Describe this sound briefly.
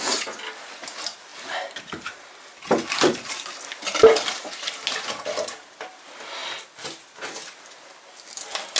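Irregular metal clanks and knocks from a small iron stove being readied for lighting. Several ring briefly, and there is rustling handling noise between them.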